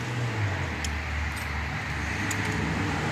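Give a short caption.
A vehicle going by.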